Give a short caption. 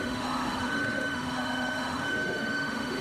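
Ryobi RBV3000CESV corded electric leaf blower-vac running in vacuum mode, sucking up dry leaves: a steady high motor whine over a rush of air.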